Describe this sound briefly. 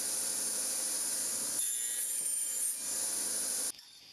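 Table saw cutting wood in short clips. A few knocks come first.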